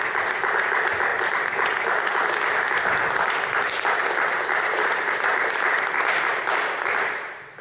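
Audience applauding steadily, then dying away about seven seconds in.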